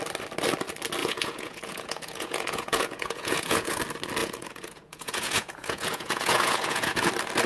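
Paper envelope being opened and handled by hand, the paper crinkling and rustling almost without a break, with a brief pause about four and a half seconds in.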